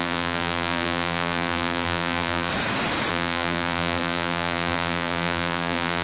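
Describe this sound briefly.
Stream rushing steadily, an even hiss that does not change.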